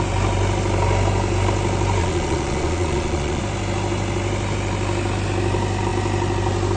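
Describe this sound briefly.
Diesel engines of a JCB 3DX backhoe loader and a Massey Ferguson tractor running steadily at a low rumble.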